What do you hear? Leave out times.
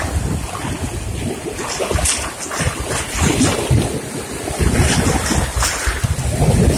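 Small waves washing and splashing against a rocky shoreline in uneven surges.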